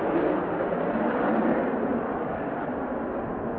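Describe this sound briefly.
Twin General Electric J79 turbojets of an F-4EJ Kai Phantom running at high power as the jet passes and climbs away.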